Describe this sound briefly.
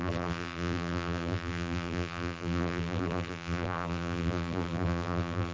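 Wind buffeting the microphone in uneven gusts over the low rumble of a moving vehicle.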